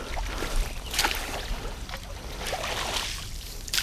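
Long-handled dip net swept through shallow muddy water and grass while netting for crawfish bait: water splashing and swishing, with sharper splashes about a second in and near the end.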